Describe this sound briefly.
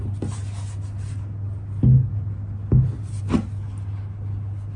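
Hands handling an aluminium MacBook Air laptop, fingers rubbing and sliding over its metal lid and base as it is turned over, over a steady low hum.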